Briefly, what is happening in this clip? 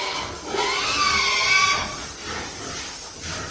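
A pen of pigs grunting and squealing.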